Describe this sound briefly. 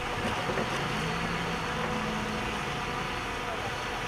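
Diesel engine of a Shantui bulldozer running steadily at work.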